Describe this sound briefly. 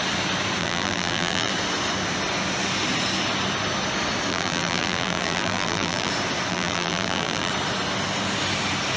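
Belt-driven axle journal turning machine running, with a railway wagon wheelset spinning as its axle journal is turned.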